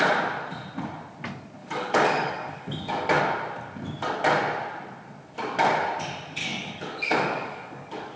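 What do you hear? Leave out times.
Squash rally.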